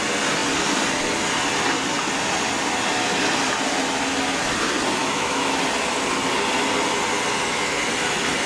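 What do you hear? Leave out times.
ECOVACS DEEBOT N79 robot vacuum cleaning in auto mode: a steady whir of its suction fan and brushes, with a few faint clicks.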